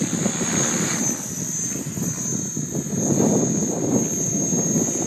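Align T-Rex 550E electric RC helicopter in flight: a steady high-pitched whine from its motor and gears over the rushing of its rotor blades, which swells twice.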